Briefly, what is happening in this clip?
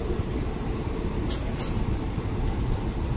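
Indian Railways passenger train running slowly, heard from the coach doorway: a steady low rumble of wheels on track.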